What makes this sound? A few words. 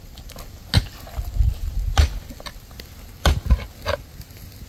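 pick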